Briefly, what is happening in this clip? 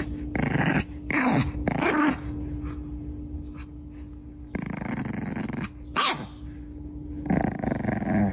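Bulldog puppy growling and yipping.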